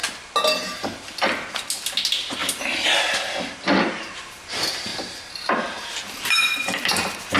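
Steel hammer and pry bar clanking on a tractor's front hub and steering knuckle as they are knocked and pried loose: a string of irregular metallic knocks, a couple of them ringing briefly near the end.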